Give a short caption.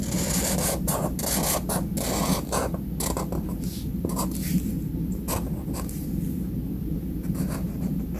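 Felt-tip marker drawing on paper: short scratchy strokes in bursts with pauses between, over a steady low hum.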